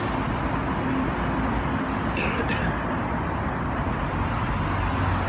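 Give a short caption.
Steady outdoor background hum, with a few light clicks and knocks as a magnet-fishing rope and magnet are handled.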